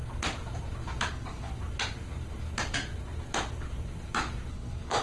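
Hands patting the thighs in a steady beat, seven sharp pats about three-quarters of a second apart, keeping time for a side-to-side patting rhythm.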